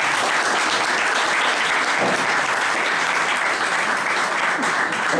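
Audience applauding, a dense steady clapping that holds at full strength.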